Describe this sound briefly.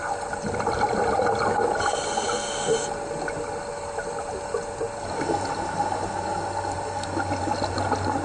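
Underwater sound of scuba diving.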